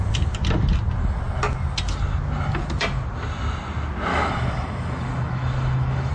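Light clicks and taps of hands working the wiring loose at a riding mower's starter motor, with one sharper click about two and a half seconds in, over a low steady hum.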